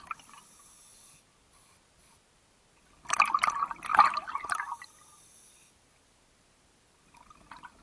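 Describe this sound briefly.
Scuba diver breathing through a regulator underwater: five gurgling bursts of exhaled bubbles.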